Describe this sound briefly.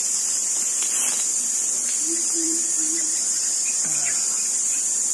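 Steady, high-pitched insect chorus of crickets or cicadas, droning without a break.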